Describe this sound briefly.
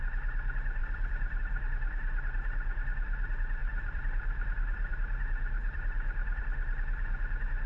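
Motorcycle engine idling steadily at a standstill, heard up close through the bike-mounted camera as an even low pulsing rumble with a strong steady mid-pitched drone over it.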